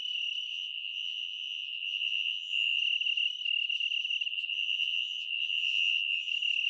Sound effects > Animals
Loud chirping bugs
Cicadas? I have no idea. Recorded on my phone and then edited (mostly high passed) to get rid of background noise and make it loop, though it's not completely seamless.
insect, loop, bug